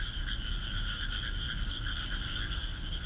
霄裡路160巷, Bade Dist., Taoyuan City - Night in the rice fields
Night in the rice fields, traffic sound, The frog sound, The plane flew through